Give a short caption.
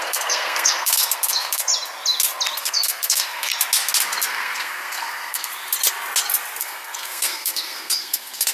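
Wood fire crackling in a stone fireplace.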